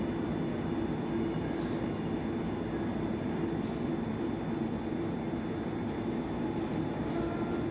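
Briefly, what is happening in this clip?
Blown film extrusion machine running steadily while plastic film winds onto the take-up roll: a continuous mechanical hum with a low drone and a faint high whine.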